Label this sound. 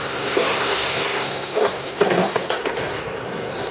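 hiss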